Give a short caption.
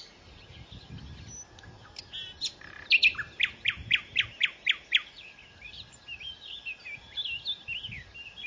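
A songbird, the bird Indonesian bird-keepers call sikatan londo, singing in phrases of rapid repeated high notes.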